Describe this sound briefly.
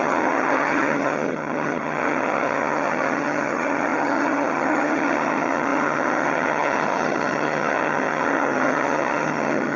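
Boeing 777 jet engines running on the apron: a steady rush of noise carrying a low drone and a higher whine that fade in and out.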